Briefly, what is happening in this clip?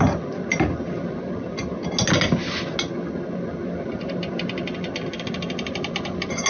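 Scattered metal-on-metal clinks and knocks from a small puller and a steel bar on a washing machine motor's heat-fitted pulley, irregularly spaced.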